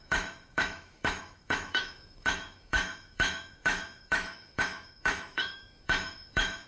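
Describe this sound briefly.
Hand hammer striking red-hot steel on an anvil, drawing out the tapered tip of a forged poker on its third heat.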